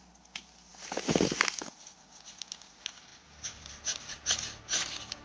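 Rustling, scraping and crunching of material being handled, with scattered small clicks and one louder crunch about a second in.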